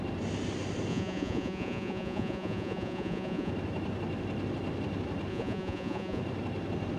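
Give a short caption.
British Rail Class 50 diesel locomotive's English Electric V16 engine running steadily at the platform.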